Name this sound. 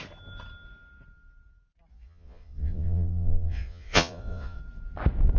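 mortar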